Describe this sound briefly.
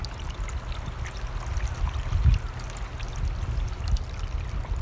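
Running mountain stream, a steady rush of water, with low wind rumble on the microphone swelling in gusts.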